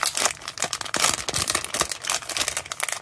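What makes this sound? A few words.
plastic packet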